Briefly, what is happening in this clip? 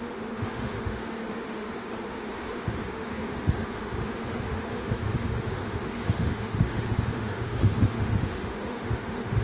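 A swarm of honeybees buzzing: a dense, steady hum from many bees flying around the hive box.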